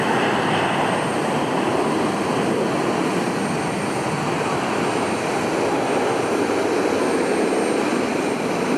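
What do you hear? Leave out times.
Embraer 175 jet airliner's twin turbofans at takeoff power through the takeoff roll and climb-out.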